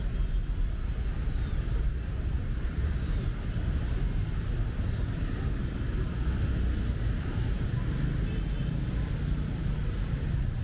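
Steady rain with the low rumble of vehicle engines and traffic running underneath.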